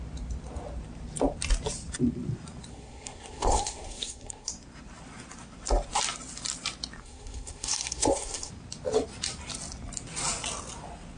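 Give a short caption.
Kitchen knife cutting through a rolled, sugar-dusted orange agar jelly: soft squishy, crackly slicing with the blade knocking down on the cutting surface at each cut.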